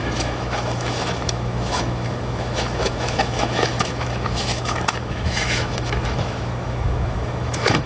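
Hands working at an outdoor hose spigot: rustling and scattered clicks as the faucet is wrapped and a red faucet cover is fitted over it. The sharpest click comes about four and a half seconds in and another near the end, over a steady low hum.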